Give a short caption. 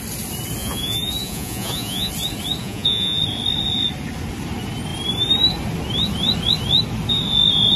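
Car alarm sounding.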